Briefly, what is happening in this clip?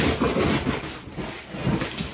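Shipping box and its packaging being handled and opened: irregular rustling and scraping with a few soft knocks.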